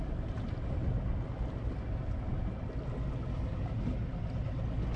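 Boat's outboard motor idling, a steady low hum, with a single sharp knock about five seconds in.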